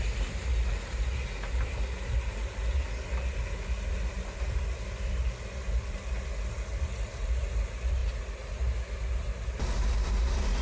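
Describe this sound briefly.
Steady low rumble and hiss of an 1882 Baldwin oil-fired narrow-gauge steam locomotive standing under steam with its oil burner firing.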